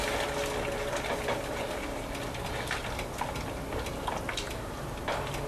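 Wire whisk working a thick roux-and-chicken-stock gravy in a pan, over a steady low hiss, with a few light clicks of the whisk against the pan.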